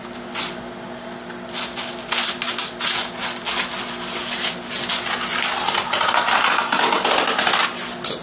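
Scissors cutting through corrugated cardboard: a run of crunching snips that starts about one and a half seconds in and is quickest and loudest in the last few seconds.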